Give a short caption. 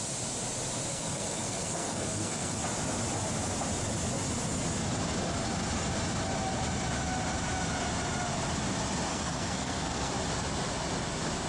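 A steam-hauled heritage train passes, led by NSW locomotive 3642 with 3526 at the rear: a steady loud hiss of steam mixed with the noise of the train rolling over the rails.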